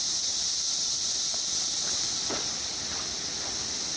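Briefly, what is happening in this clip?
Dense chorus of 17-year periodical cicadas.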